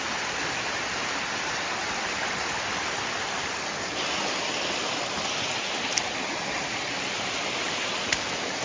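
Steady rush of running floodwater, with a couple of faint ticks about two-thirds of the way through.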